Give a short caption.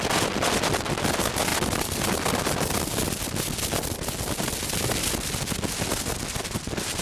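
Wind buffeting the microphone of a helmet camera on a moving motorcycle, with the motorcycle's engine running underneath.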